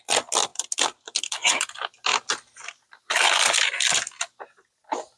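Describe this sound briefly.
Crinkly plastic-foil toy blind-bag pouch being handled and torn open: a run of sharp crackles.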